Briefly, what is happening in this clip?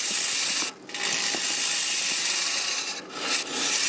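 A gouge cutting into a spinning oak blank on a wood lathe, making a continuous rough hiss. The cut breaks off briefly several times when the tool comes away from the wood.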